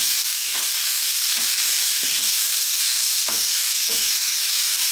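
Lamb tibs with onion and bell peppers sizzling in oil and butter in a non-stick wok. A wooden utensil stirs them, knocking and scraping against the pan about once a second over the steady sizzle.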